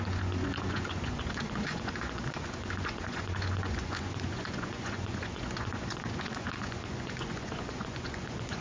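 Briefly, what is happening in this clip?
Kitten suckling milk from a nursing bottle: a long run of small, irregular clicking suckling sounds.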